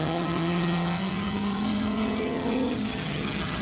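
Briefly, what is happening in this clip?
Race pickup truck's engine heard from inside the cab at racing speed. Its pitch climbs as it revs up through the gears and drops sharply at each gear change or lift for a corner, several times over.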